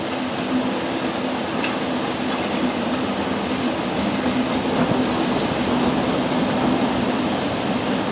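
Class 37/9 diesel-electric locomotive 37901 'Mirrlees Pioneer' hauling coaches, its Mirrlees MB275T engine running with a steady drone that grows a little louder as it approaches, over the rush of a fast river.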